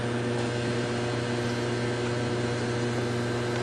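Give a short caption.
Steady low electrical mains hum.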